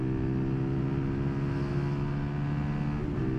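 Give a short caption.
Zontes Roadster R 125's single-cylinder engine running through an aftermarket exhaust.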